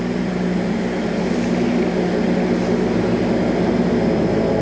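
A steady low droning hum that slowly grows louder, with a chord of held tones coming in near the end.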